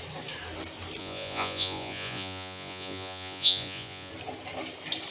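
Masala vadas (chana dal fritters) frying in hot oil in a kadai, the oil sizzling with scattered crackles and pops, the sharpest a little past halfway.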